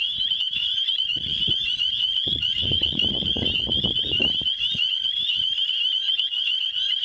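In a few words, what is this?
frog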